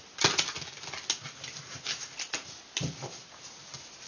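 A deck of Lenormand cards handled in the hands: a quick run of card flicks and rustles, then a card put down on the table with a soft slap about three seconds in.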